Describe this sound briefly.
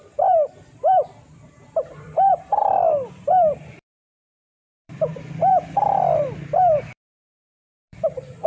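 Spotted dove cooing in repeated phrases of short rising-and-falling coo notes, about six phrases with brief silent gaps between them.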